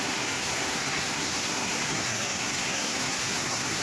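A large waterfall plunging into a pool: a steady, loud rush of falling water.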